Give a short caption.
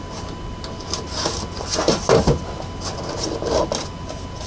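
Hands handling a small cardboard card box, sliding its paper band off and working the box open, with light rubbing and scraping.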